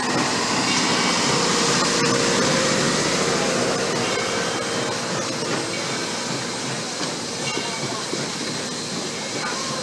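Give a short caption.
A steam locomotive passing close at low speed.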